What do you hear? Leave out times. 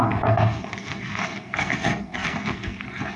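Clear plastic bag and foam wrapping crinkling and rustling as they are handled by hand.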